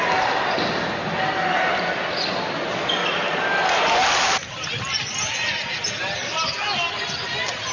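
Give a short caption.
Basketball game sound in an arena: crowd noise with indistinct voices and court sounds.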